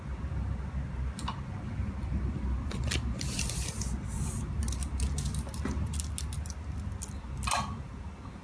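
Retractable tape measure being drawn out and handled: a short scraping hiss, then a run of light clicks, and one sharper click near the end.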